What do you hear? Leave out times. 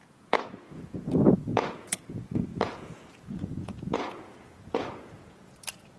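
A string of loud bangs with short echoing tails, spaced irregularly, like gunshots from other lanes at an outdoor range.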